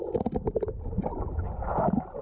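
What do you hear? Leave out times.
Water sloshing and gurgling around a handheld action camera at the waterline.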